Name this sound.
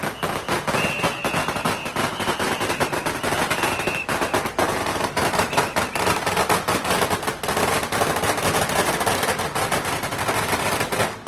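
firecrackers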